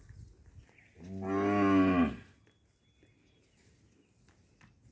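Khillar cattle mooing: one deep moo about a second long, starting about a second in and dropping in pitch at the end.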